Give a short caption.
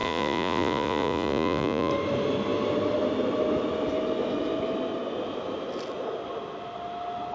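Regina X52 electric multiple unit pulling away and gathering speed past the listener.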